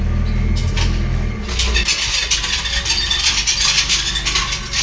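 Forklift engine running low, then about three seconds of clattering and scraping as a heavy shrink-wrapped pallet is shifted on the forks against the cargo van's metal floor. A faint reversing beeper sounds at the very start.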